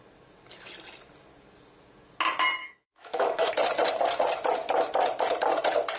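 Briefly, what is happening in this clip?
Wire whisk rapidly beating egg yolks and sugar in a glass bowl, fast even clinking strokes in several separate bursts, with a few single clinks in between.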